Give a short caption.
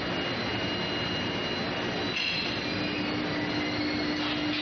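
Steel billet induction heating line running, its powered roller conveyor carrying steel bars.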